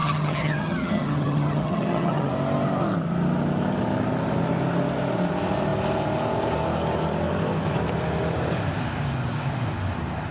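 Dodge Ram Rumble Bee's Hemi V8 at full throttle on a drag-strip launch, its pitch climbing through the gears with upshifts about three seconds in and about eight and a half seconds in, then fading as the truck pulls away down the track.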